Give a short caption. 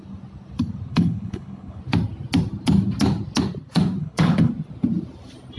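Hammer striking the timber of a wooden column shuttering.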